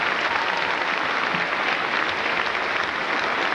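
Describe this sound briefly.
Theatre audience applauding, starting as the final choral and orchestral chord dies away.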